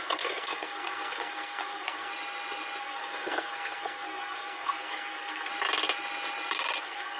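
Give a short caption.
Plywood panels and bar clamps being handled and set up on a concrete shop floor: scattered knocks and clatters.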